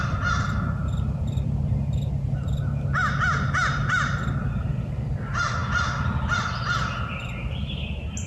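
Crows cawing: three bouts of four or five harsh caws each, a couple of seconds apart, over a low steady rumble. A few short, high bird chirps come near the end.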